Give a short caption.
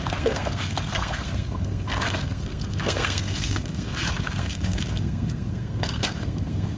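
Hands squelching and sloshing through wet mud in a drained pond, in irregular short bursts over a steady low hum.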